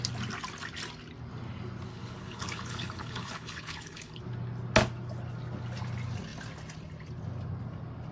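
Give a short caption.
Nictemaw portable top-load washing machine agitating a load in water.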